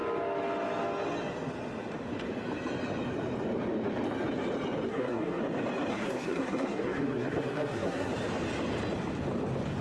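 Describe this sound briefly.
CSX GE ES40DC locomotive horn sounding a series of loud blasts, one of them short.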